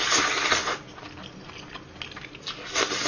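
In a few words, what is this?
eating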